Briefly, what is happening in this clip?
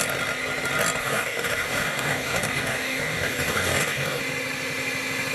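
Electric hand mixer running, its wire beaters whipping egg yolks in a glass bowl as hot sugar syrup goes in for a coffee buttercream.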